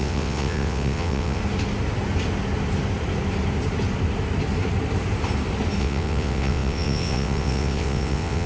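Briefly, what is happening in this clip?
Diesel railcar trains' engines running at idle with a steady low hum.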